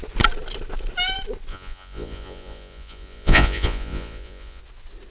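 Mountain bike rolling down a loose gravel track: a steady rumble of tyres on stones, broken by sharp knocks and rattles of the bike over bumps, the loudest just under three and a half seconds in. A brief high squeal comes about a second in.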